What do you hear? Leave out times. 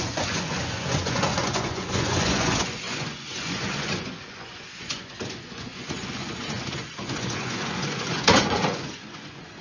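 Lego combat robots fighting on a plywood arena floor: repeated plastic knocks and clatters as they ram each other.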